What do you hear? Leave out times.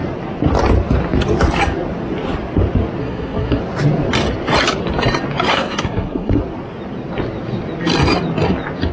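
Long-handled hoe scraping and striking stony ground, clearing grass and stones, in irregular sharp knocks and scrapes.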